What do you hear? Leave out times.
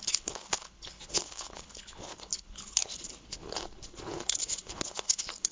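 Close-up crunching and chewing of mouthfuls of crushed ice dessert, a dense run of crisp, irregular crackles as the ice is bitten and ground between the teeth.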